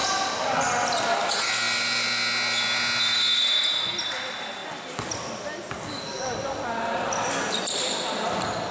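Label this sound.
buzzer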